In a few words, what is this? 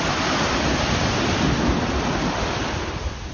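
ocean surf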